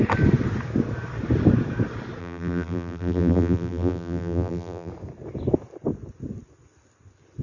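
Wind buffeting the microphone in irregular gusts, a low rumble that dies away about five and a half seconds in.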